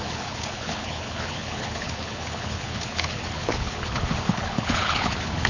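Horse's hoofbeats on a sand arena as it canters, starting about three and a half seconds in and growing louder as it comes close.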